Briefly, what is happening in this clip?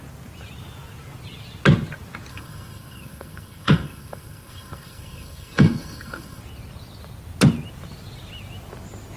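Axe chopping into wood.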